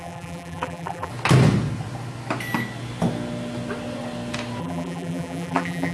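Microwave oven door shut with a loud clack, followed by two short beeps as the dial is set. About three seconds in the oven starts running with a steady hum that carries on.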